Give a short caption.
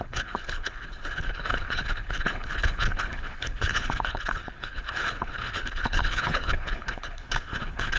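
Mountain bike ridden downhill over a rocky dirt trail: a continuous rushing noise with many sharp knocks and rattles as the tyres and frame hit stones.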